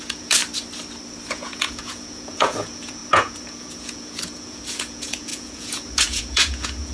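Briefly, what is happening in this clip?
A deck of tarot cards being handled and shuffled by hand.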